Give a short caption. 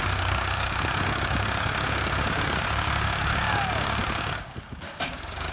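Tractor engine idling and revving up and down again and again, with short dips in between.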